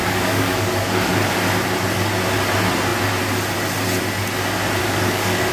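Steady low hum of a running electric appliance, with an even hiss over it.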